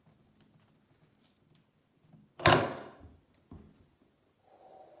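A heavy elephant ear bulb set down on a wooden table with one loud thump about halfway through, followed by a lighter knock about a second later.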